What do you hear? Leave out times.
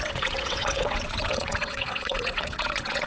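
Water pouring in a steady stream from a bronze dragon spout into a shrine's stone purification basin (temizuya), splashing on the water's surface.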